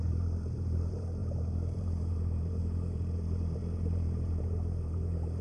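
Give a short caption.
Boat's engine and propeller heard underwater.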